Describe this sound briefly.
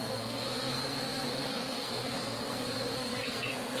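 A mass of honeybees buzzing in a dense, steady hum while colonies are being merged into one hive. A few faint knocks and rustles come and go.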